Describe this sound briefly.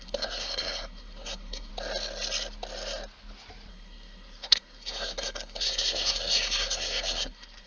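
Delta scroll saw cutting fretwork in African padauk: a raspy blade-cutting noise over the saw's steady hum, breaking off and resuming many times.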